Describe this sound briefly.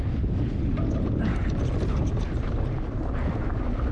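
Wind buffeting the microphone and tyres rumbling over a dirt trail as a mountain bike rides downhill, with scattered brief knocks and rattles from the bike over rough ground.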